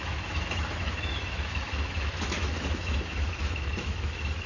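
Vehicle engine idling, a steady low rumble, with a single sharp knock about two and a half seconds in.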